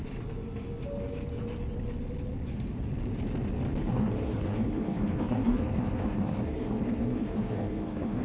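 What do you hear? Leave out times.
Airliner cabin noise during the landing roll: a loud, dense rushing roar of the engines and airflow as heard inside the cabin.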